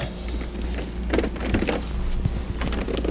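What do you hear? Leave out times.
A plastic Lexmark all-in-one printer being handled and turned around on a tablecloth.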